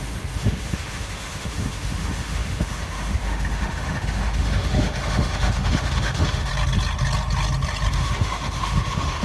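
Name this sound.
car engine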